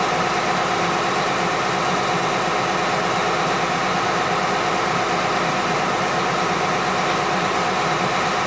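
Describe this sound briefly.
Small horizontal directional drilling rig's engine running steadily at constant speed: a loud, even drone with several unchanging tones.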